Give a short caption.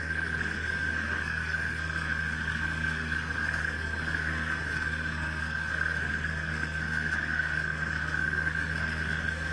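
Socata Rallye Commodore 150's four-cylinder Lycoming piston engine and propeller in a steady drone at takeoff power, heard inside the cockpit.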